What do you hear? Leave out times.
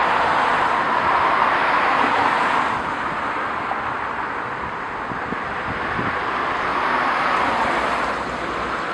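Road traffic passing on a roundabout road: cars go by one after another with tyre and engine noise.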